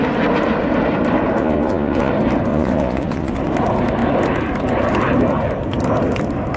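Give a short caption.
Four BAE Hawk T1 jets, each powered by a Rolls-Royce Adour turbofan, flying past in formation.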